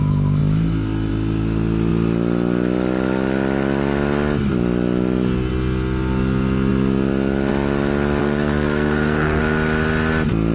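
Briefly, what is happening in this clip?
Aprilia RS 457's parallel-twin engine at high revs under hard riding. The pitch climbs with two quick gear changes early on.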